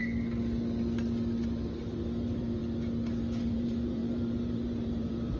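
Hydraulic scrap metal baler's power unit running with a steady hum, and a brief high squeak right at the start.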